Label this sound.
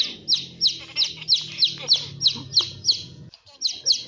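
bird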